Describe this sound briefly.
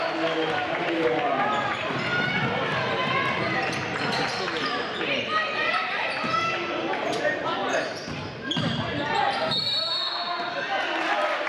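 Basketball game in an echoing gym: the ball bouncing on the hardwood court amid players' and spectators' voices.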